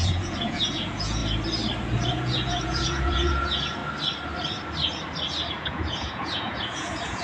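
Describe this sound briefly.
Small birds chirping continuously, with rapid, repeated short high chirps.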